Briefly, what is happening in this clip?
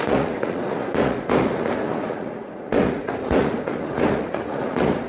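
Fireworks going off in quick succession.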